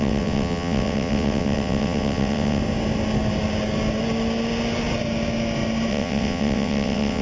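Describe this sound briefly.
Sport motorcycle engine running hard and steady through a long corner.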